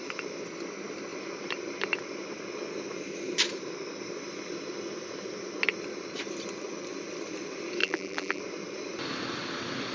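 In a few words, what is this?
water pump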